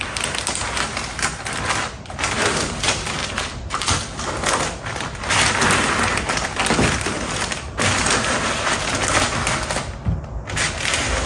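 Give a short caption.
Transfer paper being peeled off a vinyl hood stripe.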